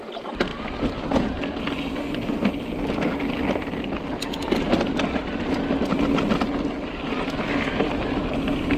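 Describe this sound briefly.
Mountain bike ridden along a rough off-road trail: steady rolling noise from the tyres on the ground, with a steady low hum and scattered clicks and rattles from the bike and its loaded bags.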